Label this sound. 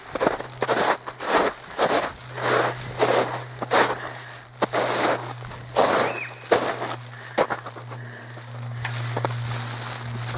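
footsteps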